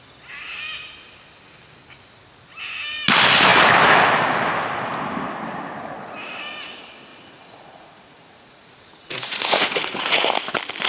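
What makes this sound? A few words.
rifle shot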